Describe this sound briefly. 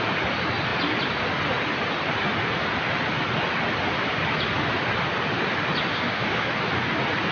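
Steady rushing of flowing river water, even throughout, with a few faint high chirps now and then.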